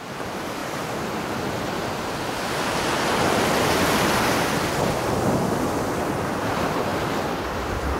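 Ocean surf breaking on a sandy beach, fading in and rising to its loudest about halfway through. A deep low rumble joins near the end.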